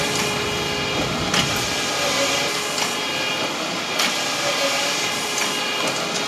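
A paper-handling line of collator, 90-degree turntable and belt conveyors running with a steady mechanical whir. Sharp clacks come about every two and a half seconds as the machinery cycles.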